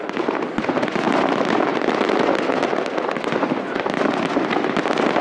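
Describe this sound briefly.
Fireworks display: a dense, continuous crackling and popping of many bursting shells. It swells and fades in waves.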